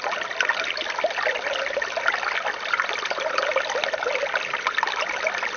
I placed 2 Beyer lavaliers almost in the water of this tiny stream in a peaceful woodland. I cheated a little by placing a Foxes Glacier Mint by the mics to attract the bees. Recorded on a Mix Pre 3.
England, United Kingdom, 4 July 2019